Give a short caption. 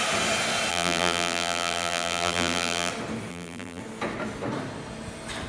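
Mori Seiki MV-35/40 vertical machining center running on test with a steady hum.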